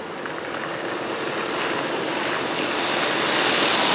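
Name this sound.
car tyres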